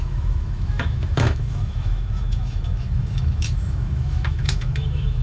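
Metal clicks and one sharp knock about a second in, from a socket wrench working the nut on a vacuum cleaner motor's fan shaft, over a steady low rumble.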